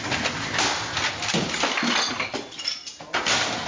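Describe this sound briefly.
Repeated crashes and bangs of objects being smashed and knocked over in a room.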